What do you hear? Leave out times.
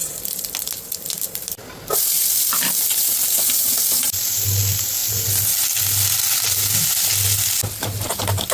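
Vegetables and leafy greens frying in hot oil, stirred with a spatula. The sizzle comes and goes in several short stretches, cut off abruptly between them, with scattered scrapes and taps of the spatula on the pan.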